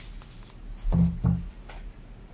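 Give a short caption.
A deck of tarot cards being shuffled and handled, with about a dozen short, sharp knocks and taps as the cards are squared and set down against the table.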